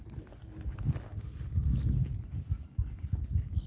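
Footsteps of several people walking on grass and dirt, with a low wind rumble on the microphone.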